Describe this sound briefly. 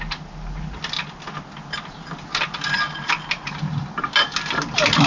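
Timing chain for a BMW N13 engine rattling and clinking as it is fed by hand down into the timing case.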